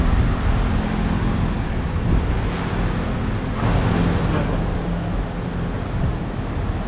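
Steady rushing air noise from a workshop fan, with a faint low hum underneath.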